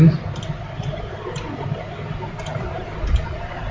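Computer mouse clicking: a handful of faint, irregularly spaced clicks over low background hum.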